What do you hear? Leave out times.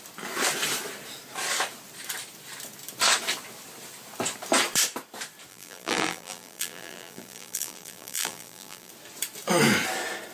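Bench vise being cranked shut on a cordless screwdriver: irregular metallic clicks and clinks from the vise's sliding steel handle bar and screw.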